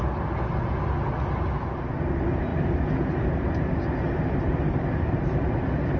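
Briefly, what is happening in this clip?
Steady cabin noise inside a Boeing 737 MAX 8 in flight: a loud, even rumble of airflow and its CFM LEAP-1B engines, shifting slightly in tone a few times.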